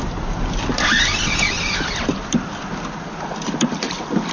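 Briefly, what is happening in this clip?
Water sloshing and splashing around a kayak.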